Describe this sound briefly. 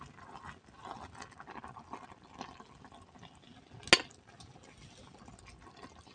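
Metal tongs scooping saucy izote flower and egg out of a metal pot onto a plate, with soft wet scraping and small faint clicks.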